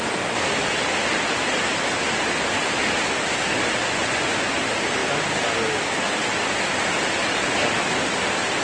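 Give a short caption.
Heavy rain falling hard and steadily on corrugated metal rooftops, an even, unbroken hiss.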